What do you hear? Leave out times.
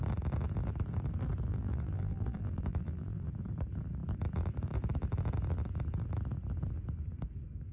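Aerial fireworks in a closing barrage.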